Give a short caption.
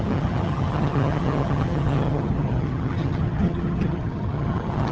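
Steady riding noise from a bicycle on city streets: a low rumble of wind and road with car traffic around.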